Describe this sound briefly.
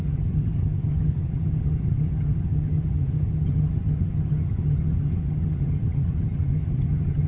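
Car driving slowly on a road, heard from inside the cabin: a steady low engine and tyre rumble.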